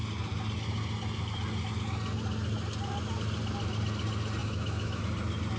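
Combine harvester running steadily as it cuts standing wheat: a continuous low diesel-engine hum with the rattle of its machinery.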